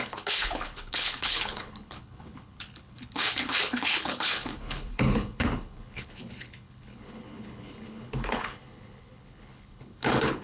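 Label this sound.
spray bottle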